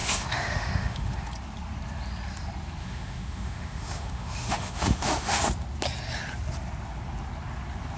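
Creek water sloshing and splashing as hands reach into it and pull at something stuck in the mud, with a few short splashes near the start and again around four and a half seconds in. A low steady rumble sits on the microphone underneath.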